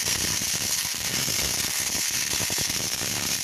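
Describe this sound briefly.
MIG/MAG welding arc running one continuous bead with 0.9 mm wire at 18.3 V and 130 A: a steady, dense crackling buzz of short-circuit transfer.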